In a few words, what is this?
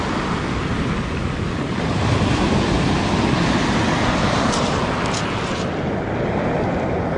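sea waves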